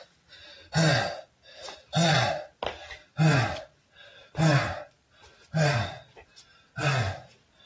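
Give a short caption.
A man's heavy, voiced breathing while winded after a long burpee set.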